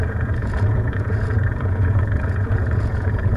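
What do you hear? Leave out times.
Steady, dull rumble of wind and road noise picked up by a camera riding on a bicycle along an asphalt road, with faint light ticks scattered through it.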